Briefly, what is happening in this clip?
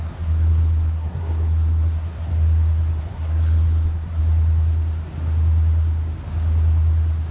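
A motorboat under way.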